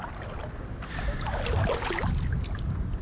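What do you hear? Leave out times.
Water splashing and sloshing as a hooked green sunfish thrashes at the surface of shallow creek water and a hand reaches in to grab it, in two bouts, with wind rumble on the microphone.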